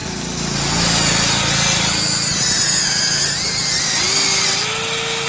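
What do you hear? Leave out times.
Electric motors of a Huina radio-controlled model excavator whining as it works its arm and boom.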